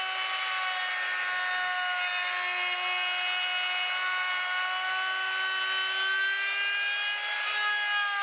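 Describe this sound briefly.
High-pitched whine of an electric woodworking power tool running on pine boards, wavering slightly in pitch as the load changes.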